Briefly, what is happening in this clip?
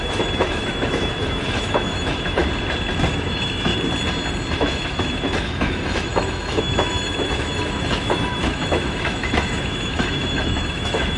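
Passenger coaches rolling past on the track, their wheels clicking and clattering over the rails, with a steady high-pitched tone held over the rumble.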